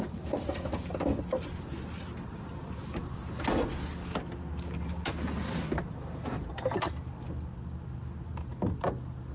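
Knocks, scrapes and clatter of gear being set up: a wooden board sliding out across a truck bed and a metal portable camp stove set down and shifted on it. The sharp knocks come every second or two, the loudest about three and a half seconds in, over a steady low hum.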